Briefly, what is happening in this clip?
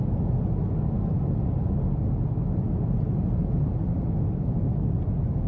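Car engine and road noise heard from inside the cabin while driving at speed around a race track, a loud, steady low rumble.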